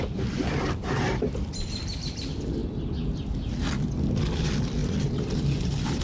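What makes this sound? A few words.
plastic bag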